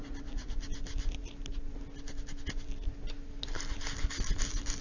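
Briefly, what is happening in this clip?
Foam ink blending tool scrubbed over paper, rubbing ink into the page in short strokes: a scratchy scrubbing sound broken by several brief pauses.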